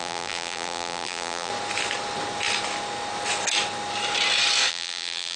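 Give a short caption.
The threaded outer barrel of a KJW M700 airsoft rifle being unscrewed by hand, giving repeated light clicks.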